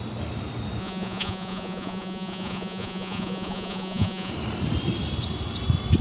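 Small electric fixed-pitch RC helicopter (Honeybee FP) in flight: a thin high whine from its motor and rotor that wavers slightly in pitch, over a low rumble, with a few short thumps near the end.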